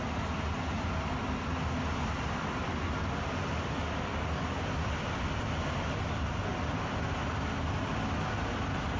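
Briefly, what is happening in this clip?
Concarril NS-88 rubber-tyred metro train running at speed through a tunnel, heard from inside the car as a loud, steady rumble.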